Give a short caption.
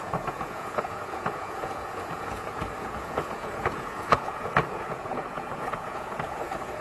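Piko G-scale BR 80 model locomotive running on brass track: the electric drive's steady mechanical running noise, with scattered sharp clicks from the wheels on the track.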